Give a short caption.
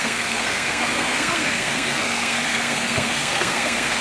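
Several pond fountain jets spraying, a steady hiss of falling water, with people's voices faint underneath.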